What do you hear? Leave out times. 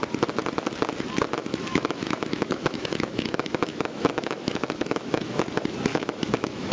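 A long run of firecrackers going off, many rapid irregular cracks in a continuous crackle, over the murmur of a crowd's voices.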